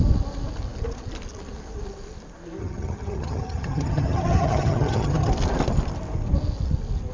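Zero FX electric motorcycle ridden over a dirt track: wind buffeting the helmet-mounted camera's microphone, easing about half a second in and building again after the middle, over the faint wavering whine of the electric motor. A sharp knock comes right at the end.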